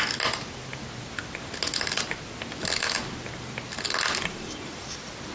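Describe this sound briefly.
Small Japanese carving chisel cutting into a tagua nut (vegetable ivory).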